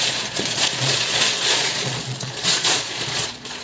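Wrapping paper being torn off a gift box and crumpled as a present is unwrapped, a dense rustle with small crackles that eases off near the end.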